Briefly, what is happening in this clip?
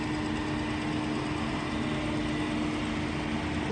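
Yanmar YB451U mini excavator's diesel engine running under load as the machine tracks and works its boom, with a steady-pitched whine that cuts in and out several times as the controls are worked.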